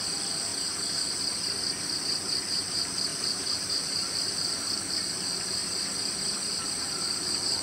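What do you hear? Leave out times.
Insects chirping steadily in a high, rapidly pulsing trill, with faint background hum beneath.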